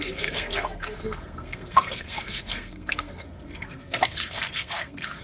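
Hands churning and rubbing soaked black gram in a metal basin of water, with irregular splashing and sloshing as the grains are lifted and dropped back; the rubbing washes the husks off the gram.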